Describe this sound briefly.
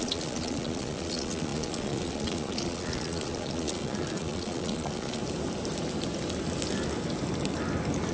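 Besan-stuffed bitter gourds deep-frying in hot oil in an iron karahi.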